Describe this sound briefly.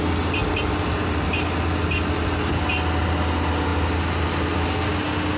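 Doosan excavator's diesel engine running steadily under load.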